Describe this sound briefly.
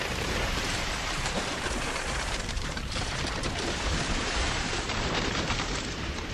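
Rough ocean surf breaking and churning.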